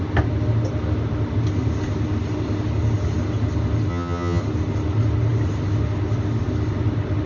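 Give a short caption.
Water boiling under the lid of a stainless wok over a gas burner as fish steams: a steady bubbling hiss over a low rumble. A few small clicks sound now and then.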